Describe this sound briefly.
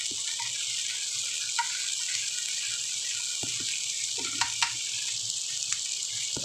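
Ginger and garlic slices frying lightly in oil in a wok, with light crackling over a low hum.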